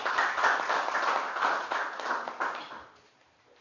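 Audience applauding for about three seconds, then the clapping dies away.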